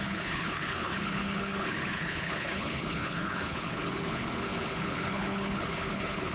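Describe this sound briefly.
MINGDA MD-16 3D printer running a print.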